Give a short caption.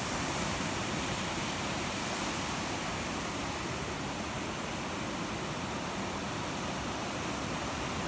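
Gulf of Mexico surf.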